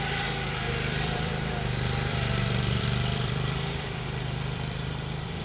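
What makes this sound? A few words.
lawn mower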